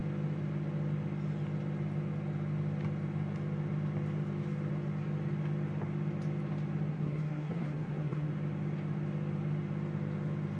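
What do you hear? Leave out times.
Steady low electrical hum of a running machine, one unchanging drone made of several pitches, with a few faint clicks of a metal spoon stirring sauce in a plastic tub.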